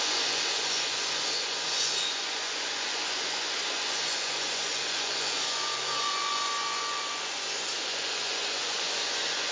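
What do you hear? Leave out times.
Bosch GTS 254 table saw's 1,800 W motor running steadily, its blade tilted to 45° and cutting bevels through pieces of wood.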